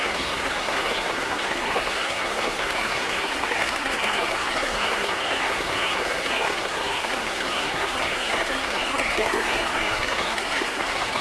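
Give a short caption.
Woodland stream running over rocks: a steady, unbroken rush of water, with a few faint high chirps now and then.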